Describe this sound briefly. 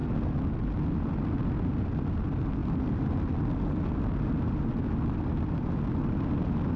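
Steady, loud wind rumble from airflow over an outside-mounted camera in flight, low and even throughout.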